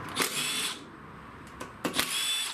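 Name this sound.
cordless driver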